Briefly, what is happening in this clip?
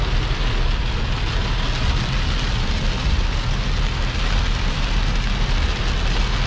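Heavy rain falling steadily, with a constant deep rumble beneath it.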